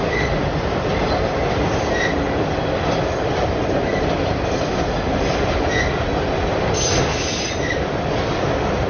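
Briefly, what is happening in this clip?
Freight train of autorack cars rolling across a steel girder bridge.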